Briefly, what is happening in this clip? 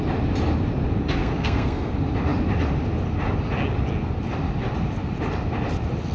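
Train running across a steel truss railway bridge.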